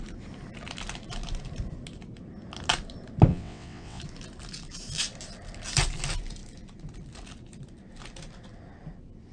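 Foil trading-card pack wrapper crinkling and tearing as gloved hands open it, with a few sharp snaps about two and a half, three and a half and five and a half seconds in. Quieter rustling of the cards being handled follows near the end.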